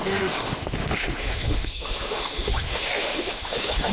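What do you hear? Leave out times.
Someone wading through shallow river water, with splashing and sloshing steps and knocks from handling a phone.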